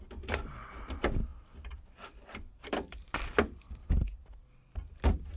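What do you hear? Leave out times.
Irregular metal clicks, taps and knocks from hands working inside a Jeep Wrangler TJ's steel door, pushing the lock cylinder's spring retaining clip into place by feel.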